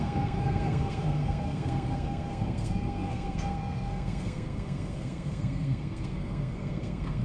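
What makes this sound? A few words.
train motor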